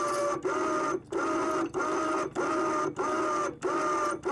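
SEA PRO electric anchor winch hauling in the anchor rope, pulling the boat toward its anchor. The motor whines in a steady, even rhythm of about three pulses every two seconds, with a short dip between pulses.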